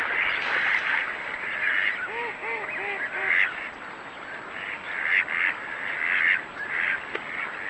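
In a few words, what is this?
animal chorus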